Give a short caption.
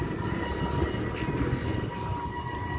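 Outdoor street ambience: a steady low rumble.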